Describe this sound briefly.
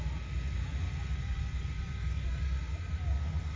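Low, steady rumble of a vehicle engine idling, heard from inside the cabin.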